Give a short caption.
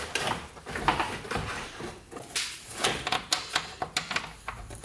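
Irregular clicks, knocks and rattles of hand tools and metal and plastic parts being handled in a car's engine bay.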